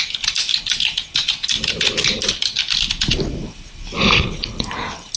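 Typing on a computer keyboard: a quick run of key presses for about three and a half seconds, then a few more keystrokes near the end.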